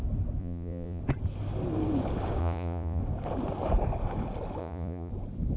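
Water lapping around a camera at the surface, then a bike and rider plunging into the water with a big splash about three and a half seconds in, followed by churning water.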